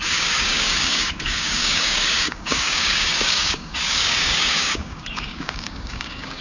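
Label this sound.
spray gun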